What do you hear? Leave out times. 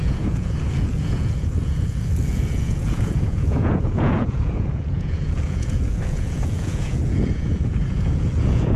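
Wind buffeting the camera microphone over the rumble of mountain bike tyres rolling fast down a gravel trail.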